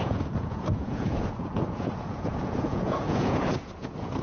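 Toyota RAV4 rear seat being folded flat by hand: irregular clicks and knocks from the seat mechanism and the upholstery being handled, with a louder rush of handling noise about three seconds in.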